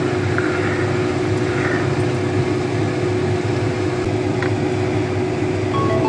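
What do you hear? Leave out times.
Steady mechanical hum with one held tone, like a fan or appliance motor running, with a few faint taps of a plastic spoon stirring custard powder into milk in a pan.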